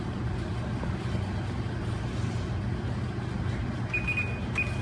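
Steady low hum of background room noise, with faint short high-pitched beeps starting near the end.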